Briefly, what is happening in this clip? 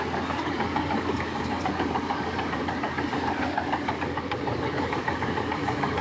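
Heavy diesel earthmoving machinery running steadily.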